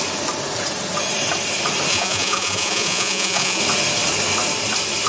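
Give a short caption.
Medical gauze cutting and folding machine running.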